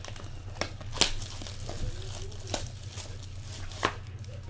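Plastic shrink wrap being cut and torn off a Topps Triple Threads card box, crinkling, with several sharp tearing snaps, the loudest about half a second in.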